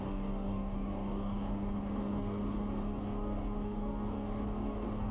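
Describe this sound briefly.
1973 M342A2 2½-ton army truck's multifuel diesel engine pulling through the gears while driving.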